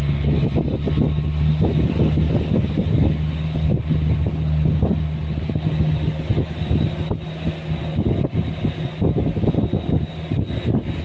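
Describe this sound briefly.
An engine running at a steady pitch, with a constant stream of rough buffeting and rattles over it.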